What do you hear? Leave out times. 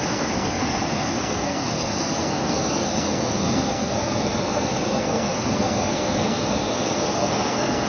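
Claas Lexion combine harvester cutting and threshing wheat: a steady mechanical din of engine and threshing machinery that grows slowly louder as it comes closer.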